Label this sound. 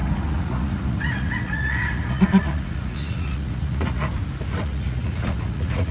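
goat kid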